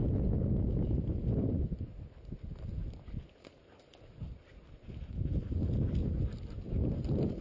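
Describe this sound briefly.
Footsteps through dry grass and brush with wind buffeting the microphone.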